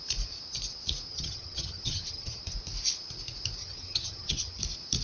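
Gloved fingers tapping lightly and repeatedly around a silicone bathtub mold full of freshly poured resin, to release air bubbles trapped along its edges. The taps are faint, quick and irregular.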